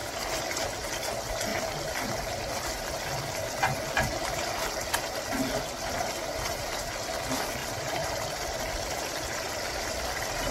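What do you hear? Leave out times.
Pan gravy simmering on the stove as it thickens: a steady, low bubbling hiss.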